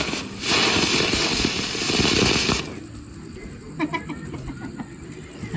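A ground firework spraying sparks, hissing loudly for about three seconds with a brief dip near the start, then cutting off suddenly. A few faint short calls follow near the end.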